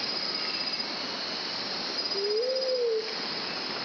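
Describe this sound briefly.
Tropical forest ambience.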